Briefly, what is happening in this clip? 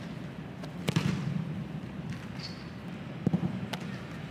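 Sharp thuds of footballs being struck, echoing through a large indoor practice hall.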